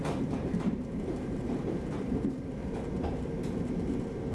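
Inside a moving train carriage: the steady low rumble of the train running on the rails, with a few sharp clicks of the wheels over rail joints and a faint steady hum.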